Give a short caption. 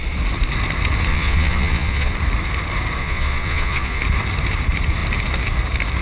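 Wind buffeting the microphone over choppy water around a small open boat.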